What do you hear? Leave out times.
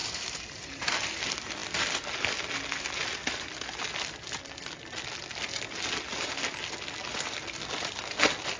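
Water heating toward the boil in a stainless steel pot, a steady crackling hiss of forming bubbles.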